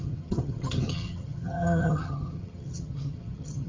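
A few light clicks and taps from small craft items and tools being handled on a tabletop, with a brief hummed vocal sound from a woman about halfway through. A faint steady low hum runs underneath.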